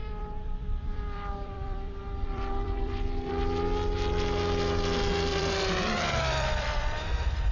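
JR Propo Forza 700 electric RC helicopter on a high-speed pass: a steady rotor and motor whine grows louder, then drops in pitch about five and a half seconds in as the helicopter goes by. A low rumble of wind on the microphone runs underneath.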